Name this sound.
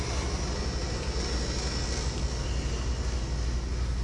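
rumble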